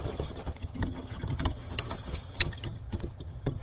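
Fingers working the plastic wiring plug and release clip at a truck's gateway module behind the dash: scattered small clicks and rubbing, with one sharper click a little after halfway.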